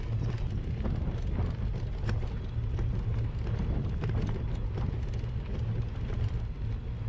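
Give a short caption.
Wind buffeting a bike-mounted camera's microphone on a moving mountain bike, a steady low rumble with scattered ticks from the tyres rolling over a gravel and dirt track.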